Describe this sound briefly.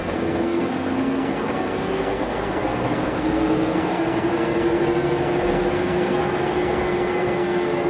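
Karosa C934 bus with its Renault MIHR diesel engine, heard from the passenger cabin while driving.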